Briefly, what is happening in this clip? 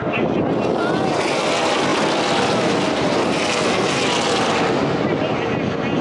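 A pack of NASCAR Xfinity Series stock cars passing at full racing speed, many V8 engines at once, their pitch sliding down as the cars go by. The sound swells in two long waves.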